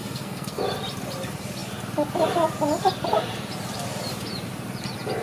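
A chicken clucking in a short run of quick calls about one and a half seconds in, over a steady low hum, with faint high chirps scattered through.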